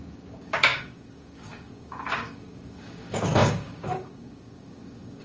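A handful of short knocks and clatters of hard objects, about five in all, the loudest about half a second in and near the middle, over a steady low hum.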